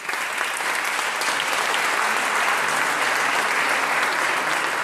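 Audience applauding in a stone church: dense, steady clapping that breaks out all at once and carries on throughout.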